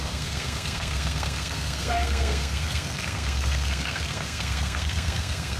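Fish steaks frying in hot oil in an iron wok, a steady sizzle with a few sharp pops, starting abruptly a moment in. A steady low hum runs underneath.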